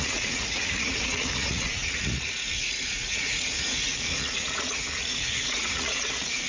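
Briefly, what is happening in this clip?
Mountain bike being ridden along a dirt trail: tyres rolling over dirt, the chain and drivetrain rattling, with scattered clicks and low thuds from bumps in the trail.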